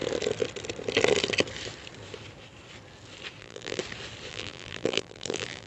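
Wet kitchen sponge squeezed and worked in a bowl of soapy laundry-powder paste: crackling, squelching bubbles, loudest in the first second and a half, then softer crackles with a few sharp pops.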